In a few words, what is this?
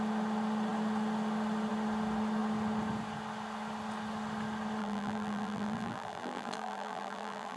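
welder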